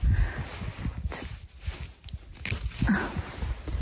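Pruning shears snipping through a hydrangea twig: one sharp click a little under three seconds in, amid low rustling and handling noise in the snow.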